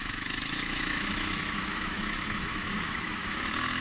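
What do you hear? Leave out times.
Dirt bike engine running under load over rough ground.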